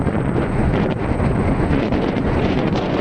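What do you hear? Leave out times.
Wind buffeting the microphone.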